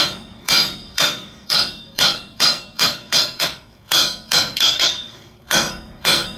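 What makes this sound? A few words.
hammer on anvil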